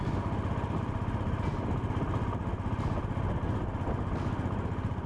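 Motorcycle engine running steadily under load, heard from on the bike, working hard on an uphill climb at high altitude.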